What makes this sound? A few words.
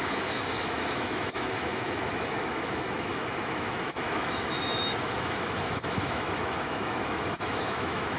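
sparrow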